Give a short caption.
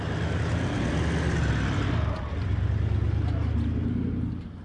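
Toyota LandCruiser 79's V8 turbo-diesel engine running under way as the truck drives along a dirt track, with tyre and road noise over the engine note. The engine note shifts in pitch.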